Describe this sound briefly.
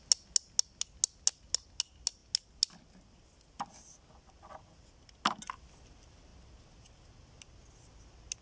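Small plastic hammer from a fossil-dig kit tapping on plastic skeleton pieces.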